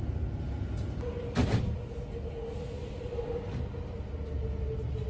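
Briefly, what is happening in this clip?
Passenger train running with a steady low rumble.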